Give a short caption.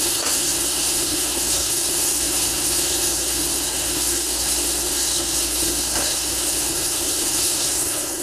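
Marinated Korean-style beef short rib searing on a hot grill pan, a steady sizzle.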